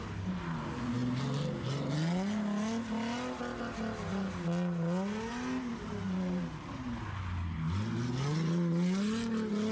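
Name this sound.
car engine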